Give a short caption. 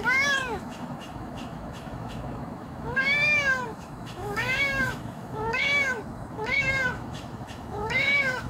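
Domestic cat meowing repeatedly, calling to another cat.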